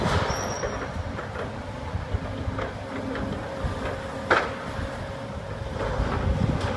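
Hydraulic excavator running as it tears into a steel-clad building: a steady low engine rumble with scattered metal clanks and knocks, and one sharp bang about four seconds in.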